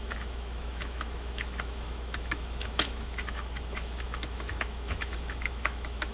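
Computer keyboard keys clicking in slow, irregular typing, with a few louder keystrokes, over a steady low hum.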